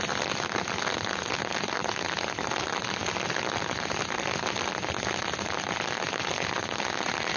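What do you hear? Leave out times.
Steady rain falling on the water and grass of a flooded field, a dense, even patter of many small drops.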